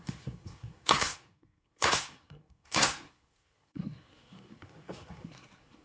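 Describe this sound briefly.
Workbench assembly sounds.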